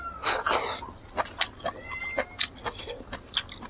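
Wet chewing and lip-smacking clicks of a man eating rice and curry by hand, with two short high animal calls, one falling in pitch at the start and one rising about two seconds in.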